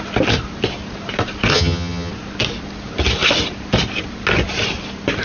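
Tarot cards being drawn from the deck, turned over and laid down on a bamboo table mat: a string of light, irregular taps and flicks, the sharpest a little over a second in.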